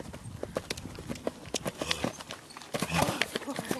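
A horse cantering over dry dirt and grass: a run of hoofbeats on hard ground that grows louder as the horse comes close, loudest about three seconds in.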